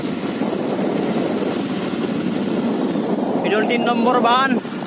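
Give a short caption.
Motorcycle engine running at a steady pace while riding along a rough gravel road, a continuous drone without breaks.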